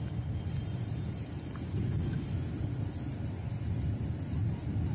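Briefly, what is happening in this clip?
Insects chirring in a steady high drone.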